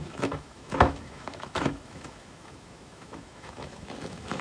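Plastic shrink-wrap being pulled and peeled off a stack of canvas boards by hand: faint crinkling and rustling, with a few short, louder handling noises about a second in and again near two seconds.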